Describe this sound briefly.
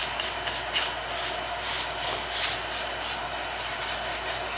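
Paintbrush stroked over a woven wood-splint basket: a run of short, irregular scratchy brushing strokes as paint is worked into the weave.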